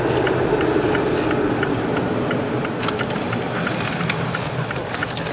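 Car driving on a wet road, heard from inside the cabin: a steady tyre and road noise with light ticks scattered through it.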